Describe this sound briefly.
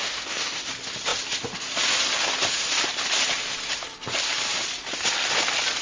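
Aluminium kitchen foil crinkling and crackling as two sheets are folded over and pressed tightly around racks of ribs by hand, a dense run of small crackles with brief lulls.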